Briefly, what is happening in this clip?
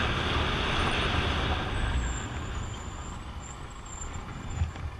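Royal Enfield Himalayan's single-cylinder engine running as the motorcycle rides a dirt trail.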